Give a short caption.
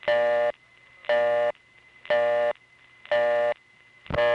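Telephone busy signal on a 1970s Bell System line.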